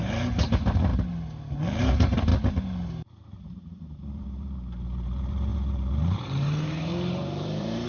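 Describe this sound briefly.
Lamborghini Urus twin-turbo V8 on its stock exhaust in Corsa mode, revved in a series of quick throttle blips with sharp crackles between them.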